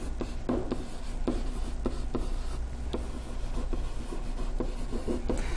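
Stylus writing on a tablet screen: a string of short, irregular taps and scratches as the pen strokes out a handwritten word, over a faint low hum.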